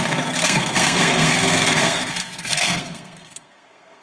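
Engine running hard and loud, rough in tone, then dying away about three seconds in. It sounds like it needs a tune-up.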